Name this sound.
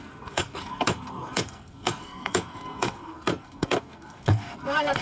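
wood knocking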